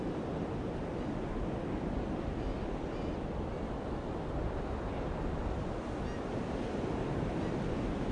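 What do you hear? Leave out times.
Atlantic ocean surf: waves breaking and washing up the sand in a steady, continuous wash of crashing waves.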